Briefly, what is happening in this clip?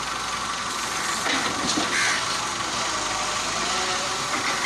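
Volvo EW145B wheeled excavator's diesel engine running steadily as the machine digs and swings soil into a trolley.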